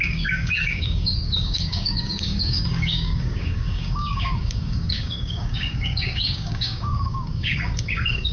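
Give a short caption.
Several birds chirping and calling in busy bursts.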